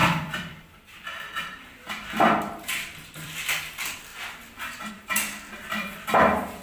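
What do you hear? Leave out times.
Hand tools knocking and clinking against a ceramic toilet tank and tile floor while the tank's mounting nut is worked loose.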